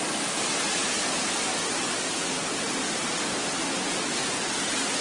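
Swollen, fast-flowing floodwater of a river in spate, a loud, steady, even rush of water.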